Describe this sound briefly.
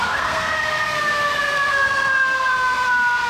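FDNY fire truck siren wailing as the rigs pull out on a call. The tone climbs quickly.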